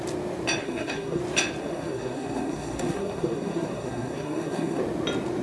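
Steady room hum with a few short, ringing clinks about a half and one and a half seconds in, and lighter clicks near the end.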